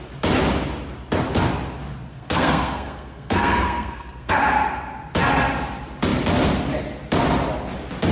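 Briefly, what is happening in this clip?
Boxing gloves punching focus mitts.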